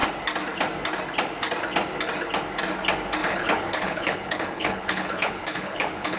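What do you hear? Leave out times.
Automatic packing-clip making machine running, with a fast, even, steady rhythm of mechanical clacks as it forms clips.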